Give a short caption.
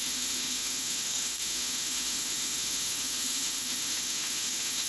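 Chopped tomatoes and sliced onion sizzling steadily in hot oil in a stainless steel wok.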